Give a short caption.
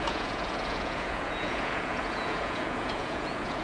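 Distant Class 66 diesel locomotives moving a short train of autoballaster hopper wagons at low speed, a steady mix of engine and wheel noise with no big changes.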